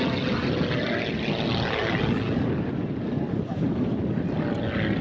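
Pitts S-2S Special aerobatic biplane's piston engine and propeller running through aerobatic manoeuvres. The sound is steady and loud, swelling about two seconds in and again near the end.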